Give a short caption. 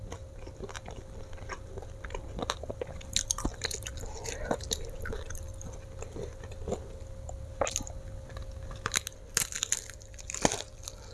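Biting and chewing crispy fried chicken: irregular crunches and crackles of the crisp coating, with chewing between bites.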